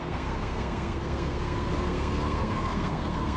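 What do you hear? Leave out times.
Rental SuperKart engine running hard, heard from on board the kart as it laps at about 60 km/h. The engine note holds steady, with small rises and dips in pitch.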